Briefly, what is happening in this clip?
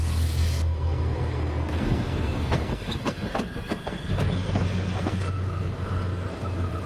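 KiwiRail diesel-hauled trains passing close by: locomotive engines running under load, and wagons and carriages rumbling and clattering over the rails.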